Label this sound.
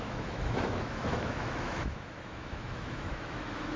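traffic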